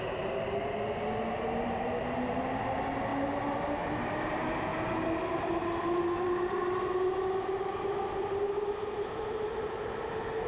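Electric subway train pulling out of the station, its traction motors whining in a tone that rises steadily in pitch as it accelerates, over the rumble of wheels on rail.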